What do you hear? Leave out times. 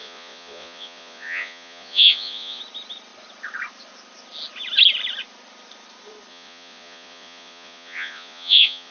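Wild birds calling.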